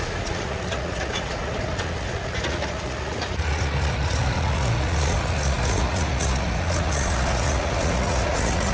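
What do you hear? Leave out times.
Diesel tractor engine running steadily, its note shifting a few times.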